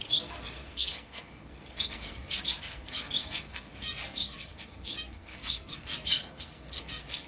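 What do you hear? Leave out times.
Lutino cockatiel grinding its beak: bouts of fast, soft grating clicks with short pauses between them. This is typical of a contented, drowsy cockatiel settling toward sleep.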